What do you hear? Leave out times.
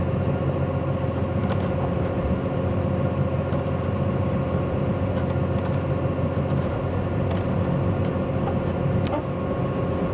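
An engine on a sea urchin diving boat running steadily, a constant drone with an even tone on top, and a few faint clicks and knocks from the deck.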